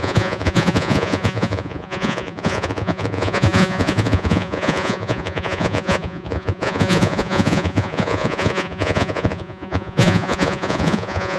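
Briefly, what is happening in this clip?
Large aerial fireworks display.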